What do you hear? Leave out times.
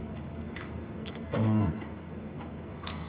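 A man eating.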